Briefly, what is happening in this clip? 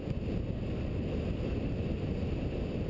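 Steady wind rumble buffeting the microphone of a GoPro HD Hero mounted on a moving vehicle, with the vehicle's running noise mixed in underneath.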